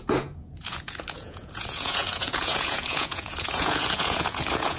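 Clear cellophane wrapper of a 1987 Topps cello pack of baseball cards crinkling and tearing as it is pulled open by hand. The crinkling starts about two seconds in and goes on steadily. It follows a single sharp tap near the start.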